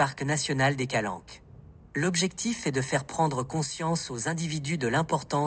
Soundscapes > Nature
Capsule Sonore
2-minutes long sound capsule about Calanques National Park.
nature, park, Sound